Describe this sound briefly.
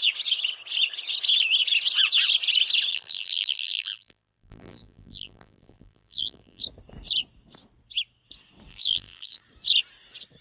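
A flock of house sparrows chattering, a dense mass of overlapping chirps.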